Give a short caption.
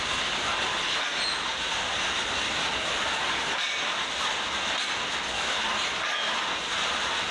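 Long freight train rolling past at steady loudness, its wagon wheels clicking over rail joints, with intermittent high-pitched wheel squeal.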